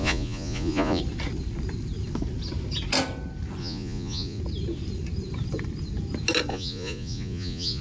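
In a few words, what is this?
metal tool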